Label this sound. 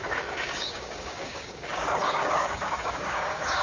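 garden hose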